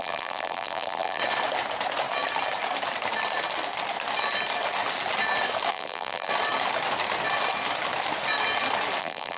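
Many horses' hooves clattering on brick paving as a mounted column walks past, a dense, continuous clatter of overlapping hoof strikes.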